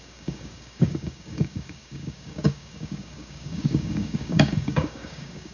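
Microphone handling noise: scattered low thumps and rustles with a few sharper clicks as a handheld microphone is moved and held up close to a speaker's mouth.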